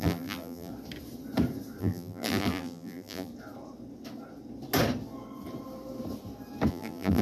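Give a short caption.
Scattered light knocks and clicks of household handling in a kitchen, like cupboard doors closing and things being set down, about ten in all.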